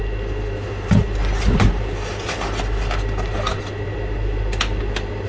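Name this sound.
tablet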